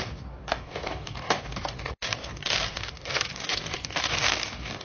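A blind-box figure's white packaging bag being opened and crumpled by hand: a few separate sharp rustles, then dense crinkling through most of the second half.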